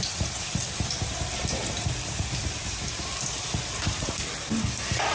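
Breaded chicken nuggets shallow-frying in oil, a steady low sizzle scattered with many small crackles. A short rustle near the end.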